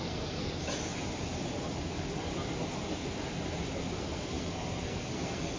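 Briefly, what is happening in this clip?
Cabin noise inside a moving city bus.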